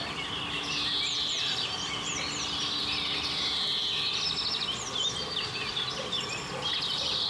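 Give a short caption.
Birds singing.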